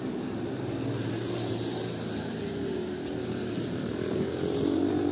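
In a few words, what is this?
motorcycle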